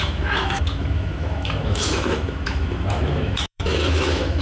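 Close-up eating sounds of crab: wet mouth noises and cracking as a crab leg is bitten and sucked, with small clicks of chopsticks. The sound cuts out for a split second about three-quarters of the way through.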